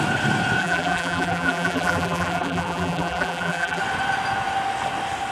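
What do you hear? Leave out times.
TTC T-1 subway train running slowly along open track, giving a steady high-pitched whine.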